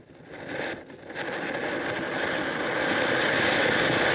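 Flower pot (ground fountain firework) going off: a brief faint hiss from the burning fuse, then from about a second and a half in a steady hiss as it sprays sparks, growing louder.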